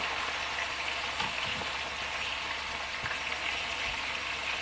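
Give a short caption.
Tilapia pieces shallow-frying in hot cooking oil in an aluminium wok, with a steady sizzle and a few faint clicks.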